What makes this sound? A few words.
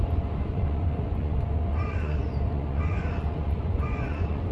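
crow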